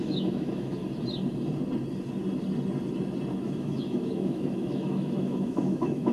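Empty coal hopper cars rolling past with a steady low rumble, and their wheels clicking over the rail joints from about three-quarters of the way through. A few short, high, falling chirps sound near the start and again about halfway.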